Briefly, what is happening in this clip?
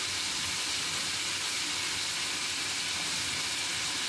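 Diced carrot and chayote sizzling in oil in a frying pan: a steady, even hiss that does not change.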